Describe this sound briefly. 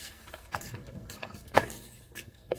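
English bulldog gnawing on a skateboard deck: irregular sharp clicks and scrapes of teeth on the board.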